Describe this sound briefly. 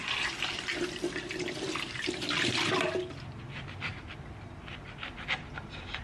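Kitchen tap water running into a stainless-steel sink and over a grapefruit held in a steel bowl.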